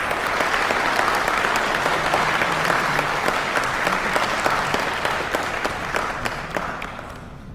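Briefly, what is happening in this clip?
Audience applauding in a concert hall.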